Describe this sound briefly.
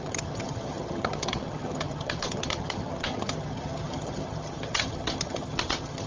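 Wood fire crackling in a fireplace, with irregular sharp pops over a steady soft hiss of rain.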